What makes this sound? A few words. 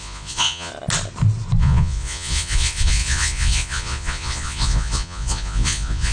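lotion hand rubbing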